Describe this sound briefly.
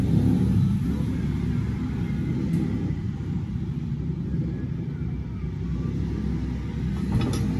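Jeweller's soldering torch flame blowing with a steady low rumble as it heats small gold parts on a soldering block.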